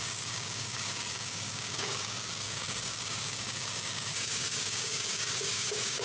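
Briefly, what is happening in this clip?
Ground beef sizzling as it browns in hot oil with onion and garlic in an aluminum stockpot, with a few sharp knocks against the pot.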